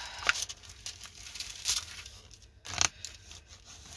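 Crinkling and rustling of the clear plastic cover film on a diamond painting canvas as it is handled and smoothed flat, with a louder crackle about three seconds in.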